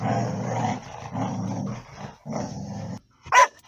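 Collies growling in a run of long, rough growls with short breaks between them, followed by two short, sharp barks near the end.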